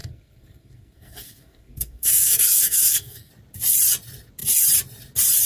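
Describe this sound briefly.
Sharpening stone on the guide rod of a Sytools Beast knife sharpening system, scraping along the edge of a clamped chef's knife.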